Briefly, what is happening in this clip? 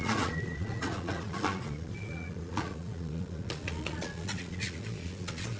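Metal spatulas scraping and clacking against a steel flat-top grill in a series of short, irregular strikes, with a few brief ringing tones from the metal early on. A steady low hum runs underneath.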